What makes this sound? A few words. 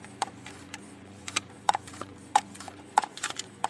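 air pump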